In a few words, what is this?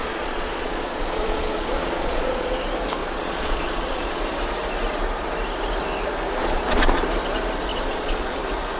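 vehicle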